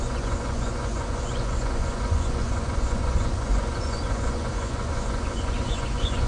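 Vehicle engine idling steadily, with insects chirping faintly and regularly, about three chirps a second.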